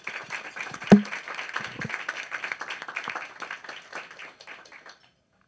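A room of people applauding for about five seconds, dying away near the end. A single sharp knock about half a second in is the loudest sound.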